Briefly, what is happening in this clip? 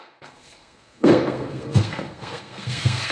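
A plywood cabinet box being tipped and shifted on a workbench.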